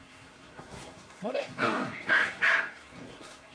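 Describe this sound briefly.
Shiba Inu puppies barking in short bursts.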